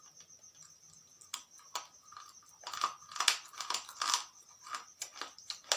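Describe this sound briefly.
Close-up chewing and crunching of brittle white pieces: clusters of sharp, crisp cracks, bite after bite, with quieter gaps between.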